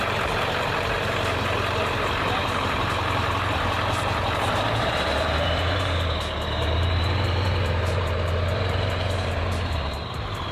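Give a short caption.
Ford Super Duty pickup's Power Stroke diesel engine running as the truck pulls away.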